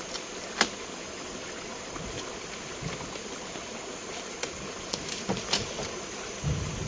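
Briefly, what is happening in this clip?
Steady rushing of a mountain stream.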